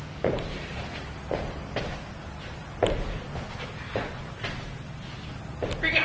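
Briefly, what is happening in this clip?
Irregular thuds and taps of burpees being done on a floor, as hands and feet land, over a low steady hum.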